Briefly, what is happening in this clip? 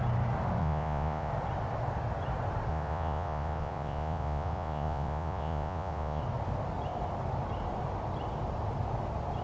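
Steady low outdoor rumble.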